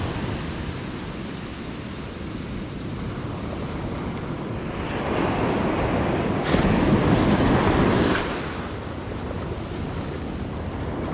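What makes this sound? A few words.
ocean waves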